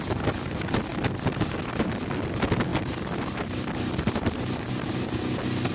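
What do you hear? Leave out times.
Outboard motor of a tow boat running steadily at speed, heavily buffeted by wind on the microphone, with the rush of the boat's wake.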